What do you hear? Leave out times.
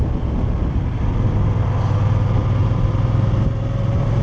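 Wind rushing over a helmet-mounted camera on a moving Yamaha TDM 900 motorcycle, with its parallel-twin engine running underneath, the engine's pitch rising and falling as the revs change through the bends.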